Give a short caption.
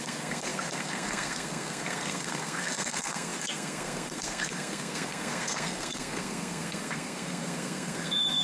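A hooked channel catfish being reeled in to the bank.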